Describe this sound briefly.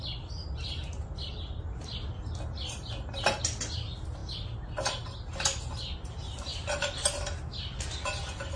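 Light metal clinks and knocks of steel exhaust pipe pieces and the turbo being handled and test-fitted, a few sharper clinks standing out, over a steady low hum and continual high bird chirping.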